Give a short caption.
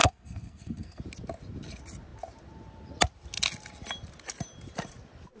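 Four sharp knocks or chops.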